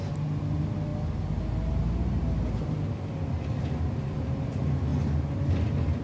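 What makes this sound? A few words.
bus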